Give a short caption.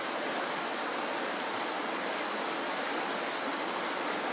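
Shallow mountain stream rushing and splashing over stones in a steady, unbroken hiss.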